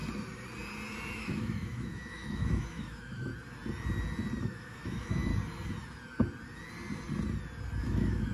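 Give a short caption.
Electric hand mixer switched on and running, its twin beaters churning a thick peanut butter and powdered sugar mixture in a glass bowl. The motor's whine wavers up and down as the beaters labour through the stiff mixture.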